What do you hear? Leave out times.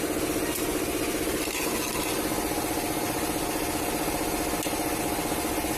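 Display freezer's refrigeration compressor running with a steady hum, just switched on for a test run. A few faint clicks sound over it.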